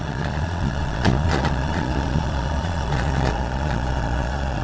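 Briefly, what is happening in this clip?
Yanmar ViO70 mini excavator's diesel engine running steadily while it digs.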